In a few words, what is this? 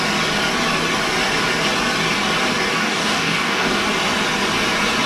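steam locomotive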